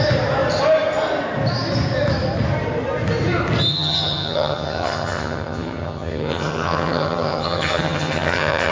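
A basketball bouncing on a hardwood gym floor, with indistinct voices echoing around a large gymnasium.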